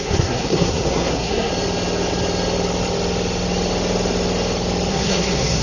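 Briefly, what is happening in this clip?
Sydney Trains Tangara electric train set standing at an underground platform, its onboard equipment humming steadily.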